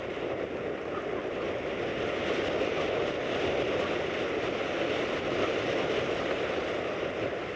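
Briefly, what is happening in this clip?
Blizzard wind buffeting the microphone.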